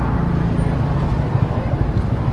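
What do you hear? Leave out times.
Steady low outdoor background rumble, with no distinct event standing out.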